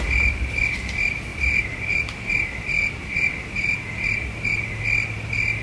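A high chirp of one steady pitch, repeating evenly about twice a second, over a faint low hum.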